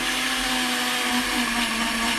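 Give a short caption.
Countertop blender running at speed 3, mixing thick chocolate cake batter, very close to the microphone.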